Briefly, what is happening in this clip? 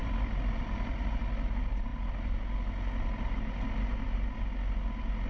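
BMW sport motorcycle's engine heard from on the bike, its revs falling as it slows down with fading wind rush.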